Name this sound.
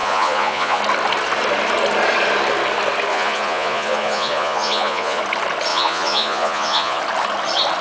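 fountain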